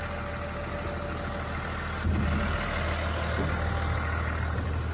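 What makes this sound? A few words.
excavator engine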